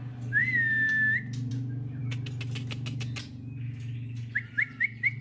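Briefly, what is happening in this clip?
Young male white-rumped shama (murai batu) singing in a cage.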